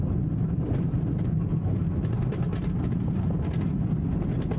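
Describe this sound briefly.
Grob 103 two-seat glider on its takeoff roll over grass, heard from inside the cockpit: a loud, steady low rumble with constant rattling as the wheel runs over the rough field and the airframe and canopy shake.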